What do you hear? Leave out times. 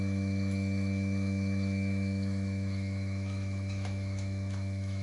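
Steady, loud electrical hum: a low drone with a thin high whine above it, unchanging throughout.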